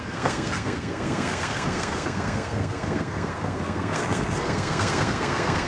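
Steady wind noise on the microphone over a boat's engine and water washing along the hull at sea.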